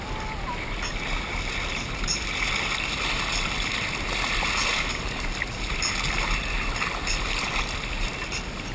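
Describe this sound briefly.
Kayak paddle strokes, the blades dipping and splashing in calm sea water, with water washing along the hull.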